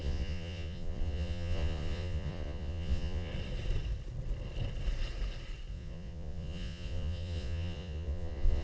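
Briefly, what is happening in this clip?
Wind buffeting a helmet-mounted action camera's microphone during a downhill ski run, a steady low rumble, with the hiss and scrape of Atomic D2 Race skis sliding over packed snow.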